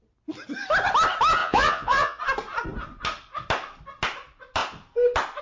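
Loud bursts of laughter, first close together, then breaking into separate sharp bursts about twice a second, with a short steady beep near the end.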